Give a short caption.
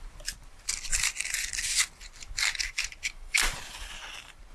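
A match being struck to light a candle: scratchy rasping and small clicks.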